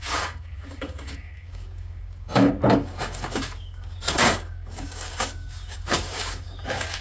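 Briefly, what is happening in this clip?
Steel box-section bars and hand tools being handled: a run of sharp metal knocks and clanks.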